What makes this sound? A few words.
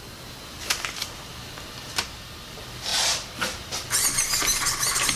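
servo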